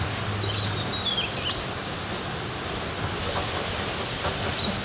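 Outdoor background noise with a bird chirping in short gliding calls, twice, and a steady low hum that stops about a second in.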